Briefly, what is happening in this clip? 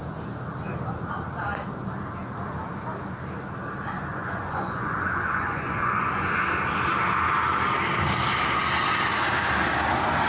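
Crickets chirping steadily in a fast, even pulse, under a rushing noise that swells and fades a few times.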